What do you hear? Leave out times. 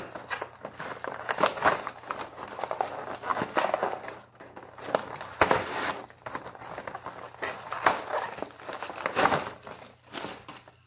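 Clear plastic blister packaging crinkling and crackling as it is handled and worked free of its cardboard box.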